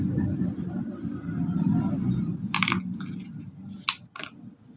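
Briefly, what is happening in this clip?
Handling noise of a leather-strapped wristwatch and its cardboard gift boxes.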